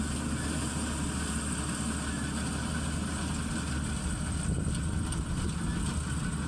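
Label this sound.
combine harvester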